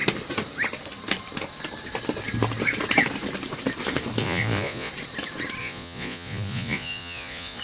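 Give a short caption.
Ducks calling faintly in short, scattered chirps, over a patter of soft clicks.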